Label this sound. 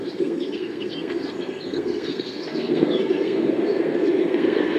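jet airliner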